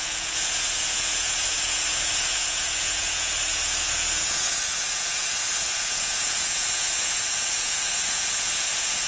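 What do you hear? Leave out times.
A power sanding tool working against the steel blade of a pair of Heinisch tailor's shears, resurfacing it: a steady grinding hiss.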